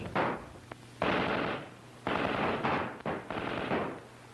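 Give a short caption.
Heavy gunfire: many shots in quick succession, some running together into longer bursts, over a steady low hum from the old film soundtrack.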